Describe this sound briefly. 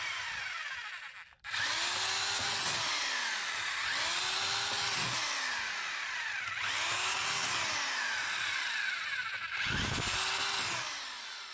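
Corded electric hand drill boring small holes through a plastic jerrycan.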